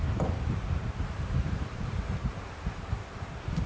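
Low, uneven background rumble with a faint tap about half a second in.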